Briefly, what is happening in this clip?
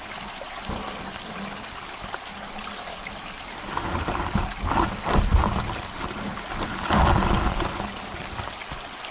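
Water noise picked up by a submerged underwater camera.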